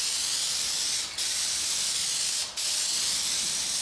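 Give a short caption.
Aerosol can of Deft clear spray lacquer hissing in repeated passes.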